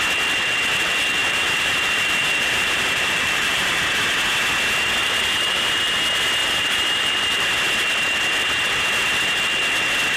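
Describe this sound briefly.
450-size radio-controlled model helicopter heard up close from on board, running at steady flight speed: a loud, steady high whine over constant rotor noise.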